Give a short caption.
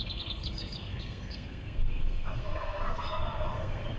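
Several wild eastern turkey gobblers gobbling again and again, the gobbles overlapping. Songbirds trill now and then.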